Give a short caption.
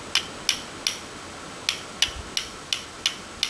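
Flint struck against a carbon-steel striker.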